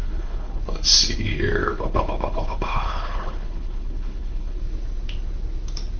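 Low, muttered speech under the breath for a couple of seconds, followed by a few light clicks of plastic graded-card cases being handled.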